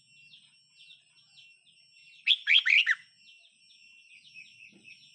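Red-whiskered bulbul singing one short, loud phrase of rapid whistled notes about two and a half seconds in, over a constant faint high twittering.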